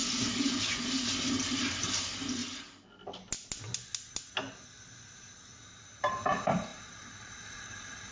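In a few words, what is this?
water tap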